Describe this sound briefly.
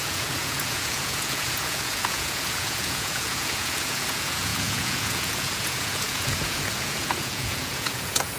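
Heavy rain falling steadily in a thunderstorm.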